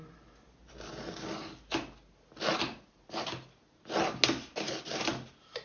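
A stick of charcoal scraping across a canvas in a run of short, scratchy strokes, about half a dozen, from about half a second in.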